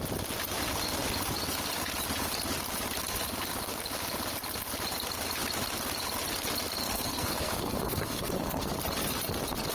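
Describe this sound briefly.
Motorcycle running at a steady speed over a rough gravel road, its engine mixed with a constant rush of road and wind noise.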